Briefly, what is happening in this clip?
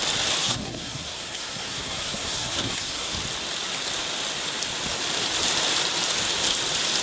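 Very heavy rain pouring down steadily, a dense hiss of rain on surfaces heard through an open window.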